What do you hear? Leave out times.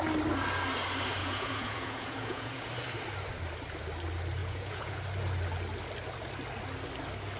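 Pro Boat Jet Stream radio-controlled jet boat running on the water.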